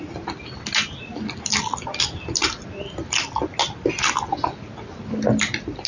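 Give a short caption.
Close-miked mouth sounds of a man eating with his hands: chewing, and wet smacks and clicks as he licks curry off his fingers, coming irregularly, in clusters with short pauses between.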